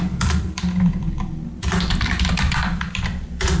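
Typing on a computer keyboard: a short burst of keystrokes near the start, a pause, then a longer run of fast typing from about two seconds in.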